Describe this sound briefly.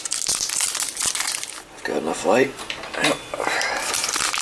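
Trading card pack wrapper being torn open and crumpled: dense runs of sharp crinkling and ripping.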